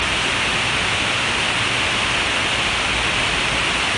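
Steady, even hiss with nothing else standing out: the recording's background noise.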